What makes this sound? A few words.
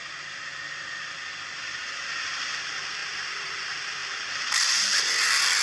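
static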